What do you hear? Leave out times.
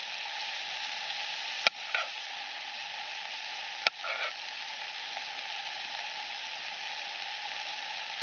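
Potatoes frying in oil in a small pan over a wood fire, a steady sizzle. A Scandi-ground knife clicks sharply against a metal plate a few times as potatoes are cut on it.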